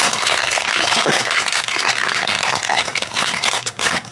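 A foil blind bag crinkling and crackling as hands pull it open, a dense run of small crackles.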